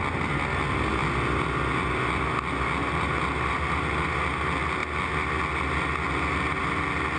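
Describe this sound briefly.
Four-stroke racing quad engines.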